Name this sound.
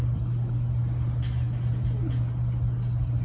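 cat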